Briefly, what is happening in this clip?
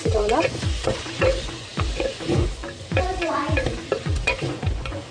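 Wooden spatula stirring and scraping chicken pieces in spices around a stainless steel pressure cooker pot, knocking irregularly against the metal, with the loudest knocks late on, while the chicken sizzles over high heat.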